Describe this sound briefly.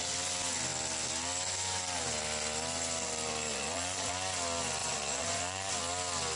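Mitsubishi TL33 two-stroke brush cutter running hard with a serrated nylon trimmer line spinning through grass. The engine pitch keeps wavering up and down as the line meets the grass.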